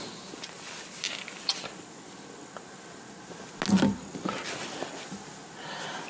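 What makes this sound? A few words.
handling clicks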